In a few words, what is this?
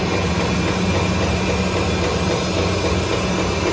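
meat grinder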